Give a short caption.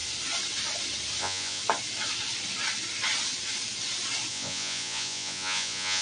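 Ground beef with sofrito sizzling as it browns in a skillet, while a utensil stirs it, scraping and clicking against the pan.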